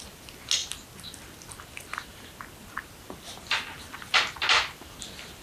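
A kitten biting and gnawing at a hand that is rubbing it, making small scattered clicks and ticks. There is one sharp click about half a second in, and three short scratchy rustles in the second half.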